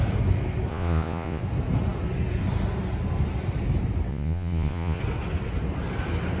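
Double-stack intermodal freight cars rolling past on steel wheels and rail: a steady low rumble.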